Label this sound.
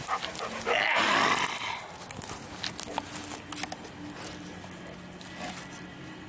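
dog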